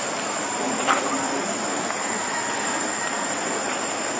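Steady high-pitched drone of insects, crickets or cicadas, over an even outdoor background hiss.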